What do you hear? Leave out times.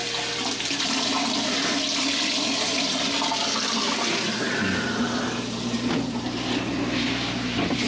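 Tap water running steadily into a kitchen sink.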